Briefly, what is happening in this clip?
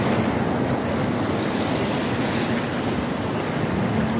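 Steady rush of surf in shallow water, with wind buffeting the microphone.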